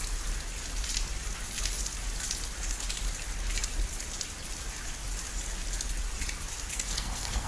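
Steady rain falling, with many small drop ticks over a constant hiss. A louder, low rumble comes in near the end.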